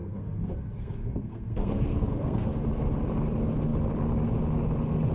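An anchor rope is hauled in hand over hand, with scattered knocks and water sounds. About one and a half seconds in, a boat's outboard motor is suddenly heard running steadily at speed, with wind and rushing water. It cuts off abruptly near the end.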